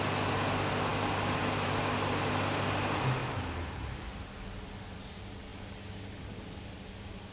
Aeroport, Barcelona, Spain - (-203) near Airport toilet
Recording of an airport toilet sounds: air blades, whistling guy, flushing water, etc...
Recorded with Zoom H4